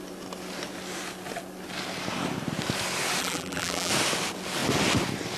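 Kitchen handling noises: a few light knocks and clicks, with bursts of rustling or scraping swelling in the middle and near the end, over a steady low hum.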